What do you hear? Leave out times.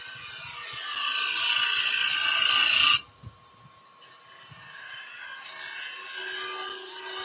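Spindle gouge cutting a spinning wood blank on a lathe: a hissing cut in four long passes.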